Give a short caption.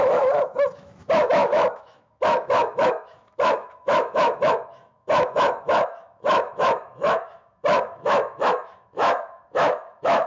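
A dog barking loudly in runs of short barks, two to four at a time with brief pauses between runs, and now and then a longer drawn-out bark.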